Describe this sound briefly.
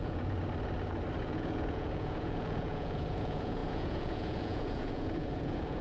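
Motorcycle engine running steadily at cruising speed while riding a dirt track, with wind noise on the microphone.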